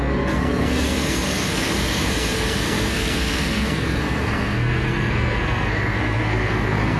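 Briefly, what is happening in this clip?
Scania K310IB bus engine running, heard from inside the cabin as the bus pulls away from a stop.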